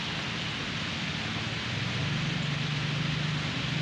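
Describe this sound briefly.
Steady rain falling, an even hiss throughout.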